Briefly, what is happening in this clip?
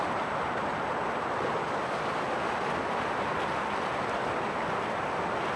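Steady outdoor wash of wind and water noise, with no distinct events.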